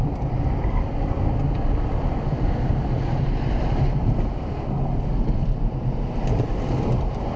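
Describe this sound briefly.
Interior sound of a Mercedes-Benz CLA250 under way: its turbocharged four-cylinder engine running with tyre and road noise, a steady low rumble heard inside the cabin.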